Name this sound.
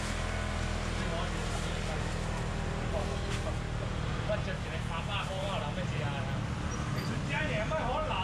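crowd chatter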